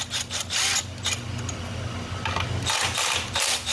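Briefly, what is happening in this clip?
Milwaukee cordless 3/8-inch electric ratchet running in several short bursts to back out bolts, with clicks from the ratchet and socket between them. A steady low hum runs underneath.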